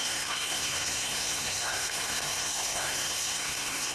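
A few faint, short bird calls scattered over a steady background hiss.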